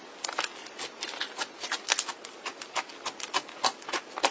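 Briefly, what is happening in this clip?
Glitter slime being squeezed, folded and stretched by hand, making a rapid run of small sticky clicks and crackles.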